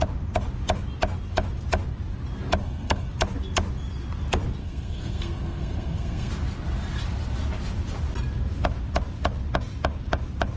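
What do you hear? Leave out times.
Steel meat cleaver chopping cooked meat and offal on a thick round wooden chopping block.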